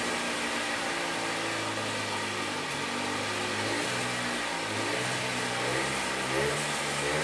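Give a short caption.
Small two-stroke engine of a handmade mini bike running through the engine's original exhaust.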